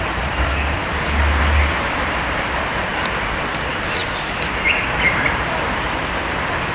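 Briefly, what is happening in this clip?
Outdoor ambience.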